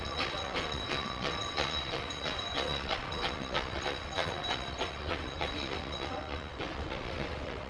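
NA class narrow-gauge steam train pulling away, its wooden carriages clicking and knocking over the rail joints at low speed over a low rumble. The clicking thins out in the last few seconds as the train draws off.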